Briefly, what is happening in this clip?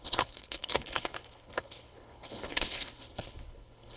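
Leafy branches and twigs rustling and crackling as they brush past the body and camera while climbing through scrub on rock, with scuffing footsteps.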